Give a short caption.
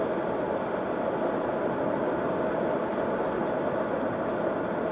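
Steady road and tyre noise with a low engine hum, heard inside the cabin of a car cruising at highway speed on a concrete highway.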